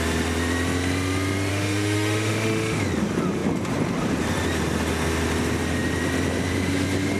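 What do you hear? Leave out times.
Motorcycle engine running at speed under a rush of wind noise.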